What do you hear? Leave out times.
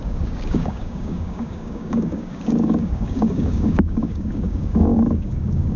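Steady wind rumble buffeting the camera microphone, with scattered brief knocks, clicks and rustles of handling.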